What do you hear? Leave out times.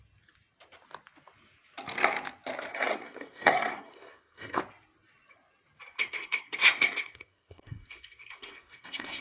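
Metal clinking and scraping in several irregular bursts as the steel rotating collar on a mini crane's mast is turned by hand around the post, the longer bursts carrying a high steady ring.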